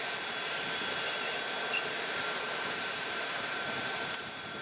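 Steady jet whine and rush from a parked Boeing 777-200 airliner, most likely its auxiliary power unit running at the gate, with several steady high tones over the noise. A brief click comes about two seconds in, and the level dips slightly just after four seconds in.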